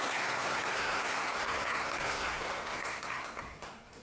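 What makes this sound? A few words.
audience applause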